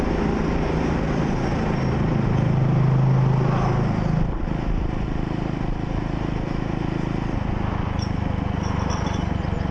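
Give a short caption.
Motorcycle engine running while riding, its pitch shifting up and down in steps through the ride.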